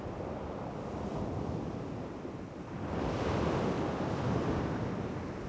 Felixstowe beach waves close shotgun 3min stereo reverb
A longer recording of waves breaking on Felixstowe Beach in Suffolk, England. Recorded using a mono shotgun mic, external pre-amp and Zoom H4. Recorded close to the water to try and capture the spray from the waves. Wind shield was used but a little bit of wind exists on the recording with a HPF used to minimise rumble. A little bit of stereo reverb has been added to give a bit of width to the mono recording.
Beach, England, Felixstowe, Field-Recording, nature, north-sea, Ocean, Sea, spray, Stereo, Suffolk, Summer, Water, Waves, wind